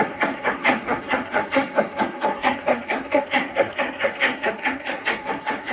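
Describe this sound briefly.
LGB model steam locomotive's sound unit chuffing in a quick, even rhythm.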